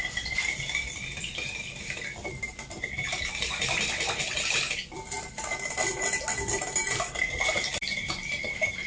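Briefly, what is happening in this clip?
Metal wire whisk beating egg into a wet mixture in a glass mixing bowl: quick clinking and scraping of the wires against the glass.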